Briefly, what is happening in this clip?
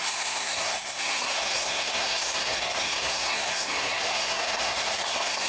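Empty railroad tank cars of a freight oil-return train rolling past: a steady rumble of steel wheels on rail.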